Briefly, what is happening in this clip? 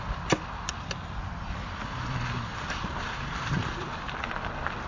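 Steady rumbling hiss of movement along a loose gravel track, with scattered sharp clicks of stones.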